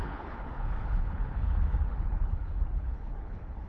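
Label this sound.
turboprop airliner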